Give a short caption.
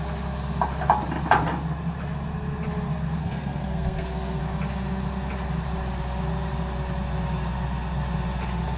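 Tata Hitachi excavator's diesel engine running steadily as its bucket digs into earth.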